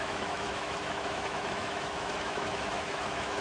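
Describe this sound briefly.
Pool pump running steadily, pushing water through an XtremePowerUS 24-inch sand filter with its multiport valve set to rinse: a steady hum with a few fixed tones under an even rush of flowing water.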